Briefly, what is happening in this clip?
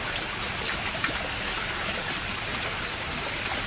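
Running water rushing and splashing steadily, an even, unbroken wash of sound.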